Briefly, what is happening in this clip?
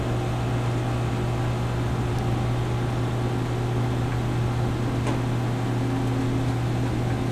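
Steady low hum with an even hiss from a human centrifuge running while the G load builds slowly. The hum holds one pitch throughout.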